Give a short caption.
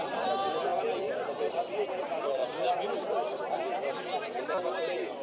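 Indistinct chatter of several spectators' voices talking over one another at a football ground, with no single clear speaker.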